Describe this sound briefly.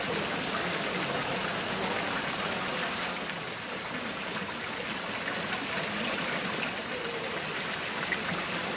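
Water of the Fountain of the Organ's cascades and jets falling and splashing in a steady, even rush.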